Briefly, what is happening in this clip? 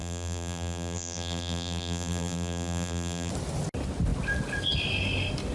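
Outdoor prairie ambience.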